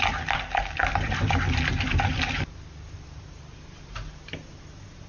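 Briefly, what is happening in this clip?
Wooden spoons stirring wet minced shrimp paste in a ceramic bowl.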